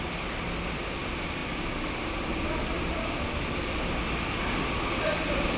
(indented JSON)
{
  "title": "Yilan Station, Yilan City - Walking in the station",
  "date": "2014-07-05 08:30:00",
  "description": "From the station platform, Through the underpass, Went to the square outside the station\nSony PCM D50+ Soundman OKM II",
  "latitude": "24.75",
  "longitude": "121.76",
  "altitude": "12",
  "timezone": "Asia/Taipei"
}